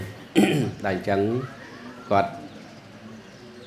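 A man speaking Khmer into a handheld microphone: a monk preaching in short phrases, with a pause of about a second and a half near the end.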